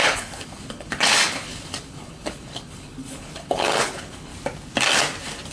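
A tarot deck being shuffled by hand: four short bursts of cards rustling against each other, with a longer pause between the second and third.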